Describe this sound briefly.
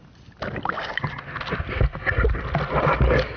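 Water splashing and sloshing against a small wooden outrigger canoe, with irregular knocks and thumps on the hull, as a diver in the water grabs hold of the boat.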